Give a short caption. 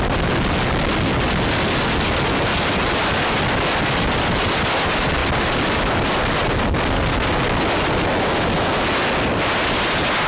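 Wind buffeting the microphone: a loud, steady rush of noise that surges a few times.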